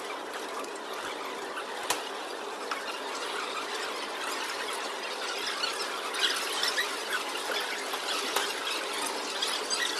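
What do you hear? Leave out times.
Chalk writing on blackboards.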